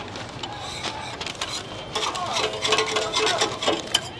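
Indistinct background voices with scattered clicks and clatter.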